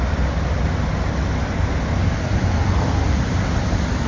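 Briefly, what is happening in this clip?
Steady low roar of road traffic mixed with the rush of the swollen, fast-flowing river.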